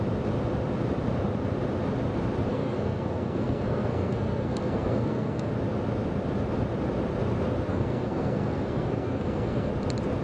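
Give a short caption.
Steady road and engine noise inside a car cruising at highway speed, with a low, even hum that does not change.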